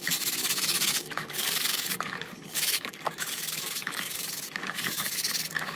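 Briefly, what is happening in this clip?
Hand sanding: repeated back-and-forth rubbing strokes with short pauses.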